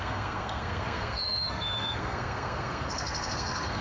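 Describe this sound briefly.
Male Anna's hummingbird singing from a perch.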